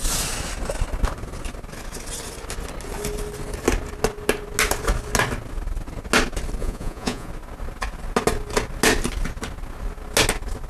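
Plastic retaining clips of a Dell Inspiron 15 7567 palm rest snapping loose as the palm rest is pried off by hand and with a pick. The clips give about seven sharp clicks at uneven intervals.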